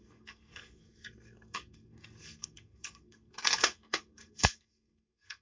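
Clicks, taps and light knocks of a Colt SP-1 AR-15 rifle being handled and turned over in the hands, with a cluster of louder knocks near three and a half seconds in and a single sharp knock shortly after.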